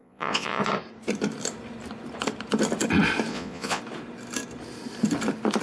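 Metal clinks and scrapes of steel locking pliers and a punch being handled on concrete pavers, with steel wire rope rubbing as it is pulled through an aluminium ferrule. The clicking starts about half a second in.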